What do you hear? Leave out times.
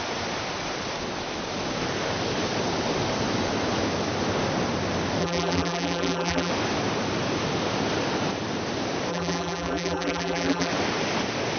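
Ocean surf breaking and washing up over sand and rocks: a loud, continuous rush that swells and eases slowly with the waves.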